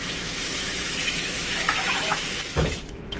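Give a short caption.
Kitchen tap running into a saucepan, filling it with water to cook packet Spanish rice; the flow is a steady hiss.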